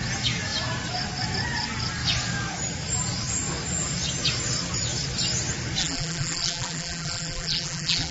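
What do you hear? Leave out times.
Morning birdsong: many short, high chirps and whistled calls from several birds, some in quick runs of repeated notes, over a steady high-pitched tone.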